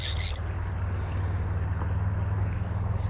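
Fly reel's ratchet buzzing for just under a second as line runs through it with a fish on, then a few faint clicks near the end, over a steady low rumble.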